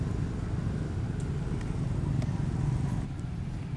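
Steady low outdoor rumble with a few faint clicks, easing slightly about three seconds in.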